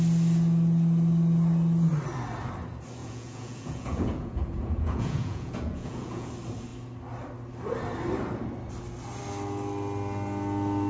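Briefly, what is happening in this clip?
Haas CNC vertical milling machine cutting metal under flood coolant, running with a steady machine tone.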